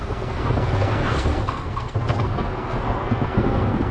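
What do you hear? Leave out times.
Wild Mouse roller coaster car rolling along its steel track, a loud continuous rumble and rattle with sharp clacks now and then as the wheels run over rail joints and curves.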